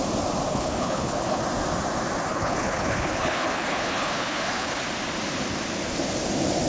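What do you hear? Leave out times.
Ocean surf breaking and washing up a sandy beach, a steady rush with wind buffeting the microphone.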